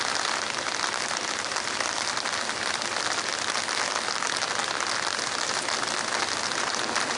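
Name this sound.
rain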